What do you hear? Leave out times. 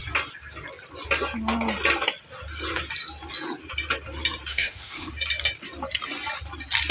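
Water buffalo being hand-milked into a steel pail: quick, rhythmic squirts of milk striking the metal, with metallic clinks.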